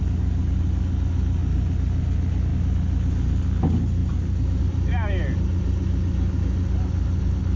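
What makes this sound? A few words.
diesel engine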